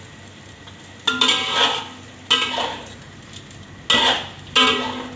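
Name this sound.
wok frying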